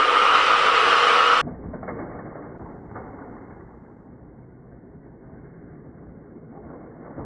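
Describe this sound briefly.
Hot Wheels Criss Cross Crash track with its motorized booster running: a loud whirring with rapid clattering of die-cast toy cars on plastic track.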